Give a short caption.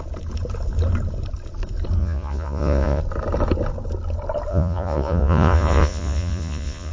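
Underwater sound on a diver's camera: rumbling water movement and bubbling, with several sharp knocks.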